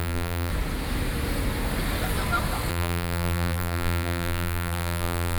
Sec., Datong Rd., Xizhi Dist., New Taipei City - Bus stop